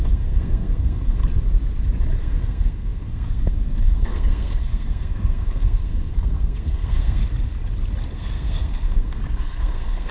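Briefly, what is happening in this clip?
Wind buffeting the microphone with a steady low rumble.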